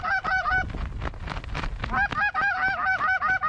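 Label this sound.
goose call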